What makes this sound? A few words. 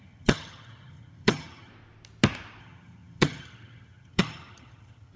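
wedge hammering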